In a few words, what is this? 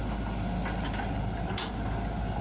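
excavator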